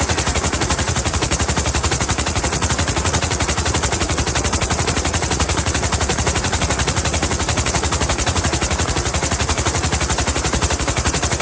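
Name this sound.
sound effect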